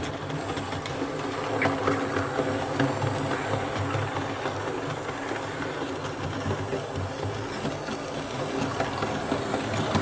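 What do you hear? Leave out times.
Märklin H0 E41 model electric locomotive pulling two coaches around a loop of Märklin K-Track laid straight on a bare tabletop: a steady motor hum with rolling wheel and track rumble and a fine clicking over the rail joints, the table sounding along with the track.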